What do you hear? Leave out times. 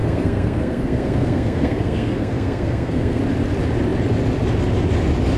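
A BNSF double-stack container train rolling past.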